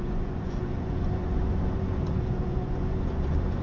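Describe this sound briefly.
Steady engine drone and tyre and road noise inside the cab of a delivery truck driving at speed.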